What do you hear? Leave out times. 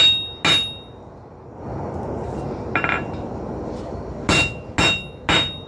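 Blacksmith's hand hammer striking a hot steel bar on an anvil, working it over the anvil's corner to isolate material.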